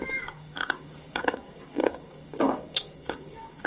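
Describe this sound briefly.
A slate pencil bitten off between the teeth with a few sharp snaps.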